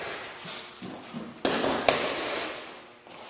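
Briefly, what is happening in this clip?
Boxing gloves smacking focus mitts in quick combinations.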